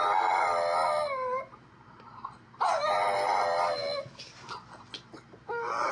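French bulldog howling: three long, wavering howls, the third starting about five and a half seconds in.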